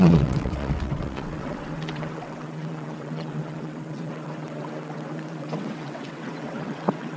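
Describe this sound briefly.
Water rushing and splashing against the hulls of a small sailing catamaran under way.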